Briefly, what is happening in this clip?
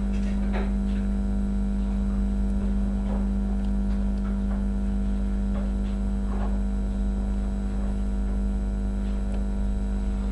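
Steady low electrical hum.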